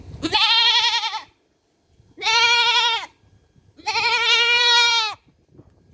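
A goat bleating three times, each call about a second long with a quavering, wavering pitch.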